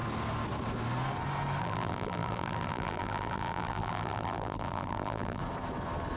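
Evinrude 130 two-stroke outboard motor running steadily under way at speed, a constant engine hum over the rush of water and wind.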